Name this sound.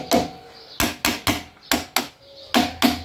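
screwdriver tapping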